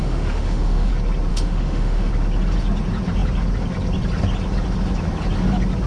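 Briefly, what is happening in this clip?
Peterbilt 389 semi truck's diesel engine running steadily while the truck rolls at low speed, heard from inside the cab.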